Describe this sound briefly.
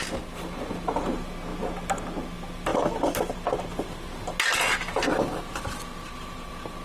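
Small metal hand tools and loose parts clicking and clinking on a workbench while the knobs are loosened and pulled off an antenna analyzer's front panel. There are irregular light clicks.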